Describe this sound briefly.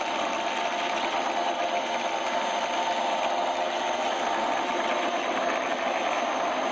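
TV-6 lathe running, its change-gear train and belt drive spinning: a steady mechanical whir with a gear whine.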